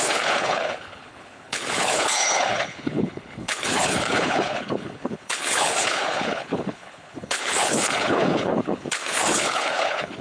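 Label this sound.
shotgun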